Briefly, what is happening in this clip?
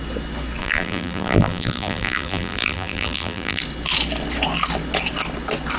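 Close-miked biting and chewing of Kyochon Honey Combo fried chicken: the crisp coating crunches in many short, irregular cracks as it is bitten and chewed.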